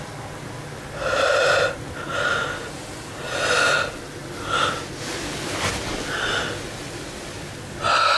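A woman breathing heavily and unevenly through her open mouth, a run of about six audible breaths at irregular gaps, the last one near the end the loudest.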